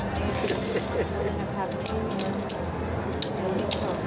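Casino poker chips clicking against each other in a few separate sharp clicks as a player handles his stack, over a low murmur of voices.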